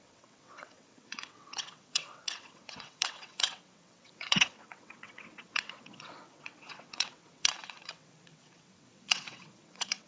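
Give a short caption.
Plastic Lego bricks being handled and pressed together by hand: a string of small, irregular clicks and snaps.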